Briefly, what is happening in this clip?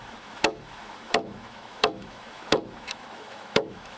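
Axe chopping into a peeled log to cut out a joint notch.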